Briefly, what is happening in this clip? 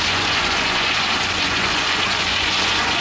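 Kachoris deep-frying in hot oil: a faint, steady sizzling hiss broken by scattered small crackles and pops.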